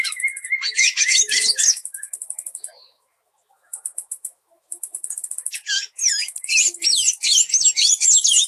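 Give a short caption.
Sayaca tanager singing: bursts of fast, squeaky twittering notes with short pauses, some phrases ending in a brief trill, over a rapid high ticking.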